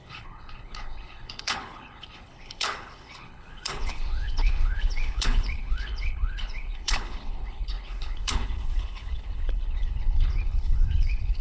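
Tin snips cutting chicken wire: six sharp snips, the last about eight and a half seconds in. A bird repeats a short chirping call over and over, with a low rumble underneath from about three and a half seconds in.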